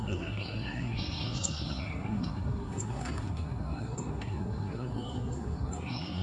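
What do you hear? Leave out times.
Wild songbirds calling in woodland: several short runs of rapid repeated notes and scattered high chirps, over a steady low background rumble.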